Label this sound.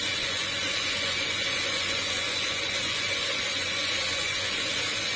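espresso machine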